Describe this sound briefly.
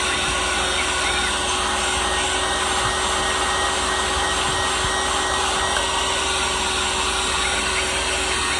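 Small handheld heat gun running steadily, its fan blowing hot air with a faint steady hum, heating the edges of a phone to soften the glue under the back glass.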